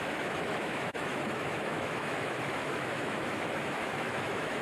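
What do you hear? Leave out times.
Mountain stream rushing steadily, with a few faint clicks.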